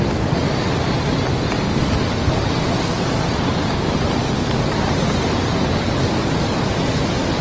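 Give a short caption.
A garden hose spraying water onto an elephant's wet hide, with runoff splashing onto the concrete floor: a steady hiss.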